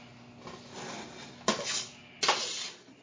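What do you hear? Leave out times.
A spoon clinking and scraping against the sides of a metal stockpot as goulash of noodles and meat sauce is stirred and mixed.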